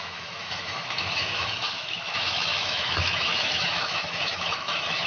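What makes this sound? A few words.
frying food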